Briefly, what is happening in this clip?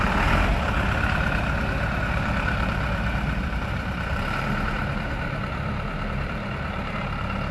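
Heavy diesel engine running steadily.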